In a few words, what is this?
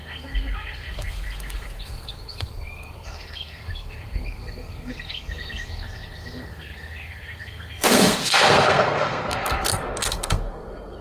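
gunshot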